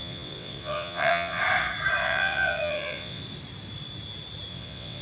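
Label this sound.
rooster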